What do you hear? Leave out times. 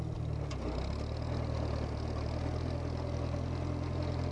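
Case 310 crawler bulldozer's engine running steadily at light throttle while the dozer blades packed sand, its note shifting slightly a couple of times.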